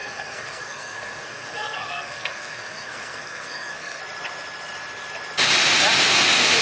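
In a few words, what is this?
jet engine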